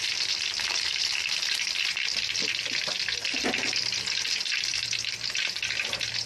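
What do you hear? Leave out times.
Battered crablets deep-frying in hot oil: a steady sizzle full of fine crackling pops.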